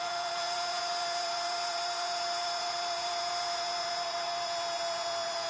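A Brazilian TV narrator's drawn-out goal cry, one unbroken note held on a steady pitch that sags slightly, over a stadium crowd cheering the goal.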